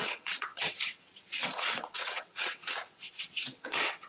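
A deck of oracle cards being shuffled by hand: a quick, irregular run of short card flicks and clicks.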